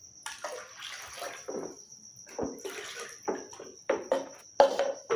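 Alcohol poured from a small cup into a plastic bucket of lye solution, then a wooden spoon stirring and sloshing the liquid, with a few sharper knocks near the end.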